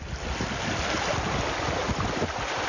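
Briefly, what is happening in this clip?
Shallow mountain stream rushing and splashing over rocks, a loud steady wash of water.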